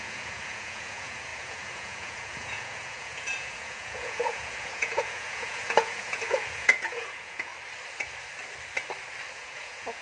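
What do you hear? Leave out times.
Minced pork and garlic sizzling steadily in a hot wok, with scattered scrapes and taps of a metal ladle against the pan.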